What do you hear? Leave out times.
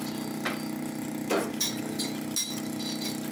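Metal parts clinking as a truck differential carrier is handled and parts are fitted by hand.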